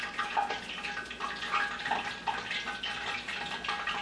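Cooking oil heating in a frying pan, popping and crackling in small irregular clicks; the popping is a sign that the oil is not yet ready for frying.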